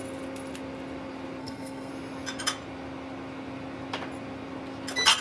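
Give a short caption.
A few sharp metal clinks and knocks as a steel grater and a spatula strike a nonstick frying pan while garlic is grated into it and stirred.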